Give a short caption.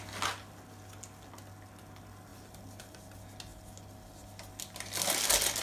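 Packet of sliced almonds crinkling as it is handled, in two spells.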